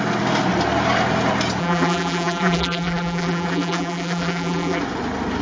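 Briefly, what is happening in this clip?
GAZ-69 four-by-four working through deep mud at close range, its engine running under load with the revs rising and falling.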